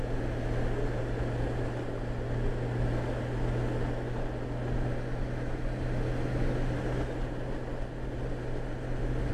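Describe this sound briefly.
Honda GL1800 Gold Wing on the move: the flat-six engine's steady drone mixed with rushing wind and road noise, holding an even pitch with no revving or gear changes.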